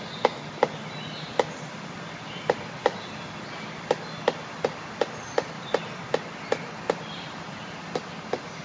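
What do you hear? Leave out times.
Woodpecker pecking at a tree trunk.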